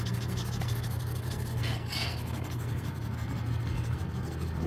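Stylus scratching and rubbing on a drawing tablet as on-screen handwriting is erased, over a steady low hum.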